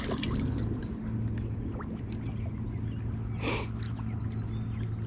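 Boat motor humming steadily, with a short splash of water about three and a half seconds in and a few faint clicks.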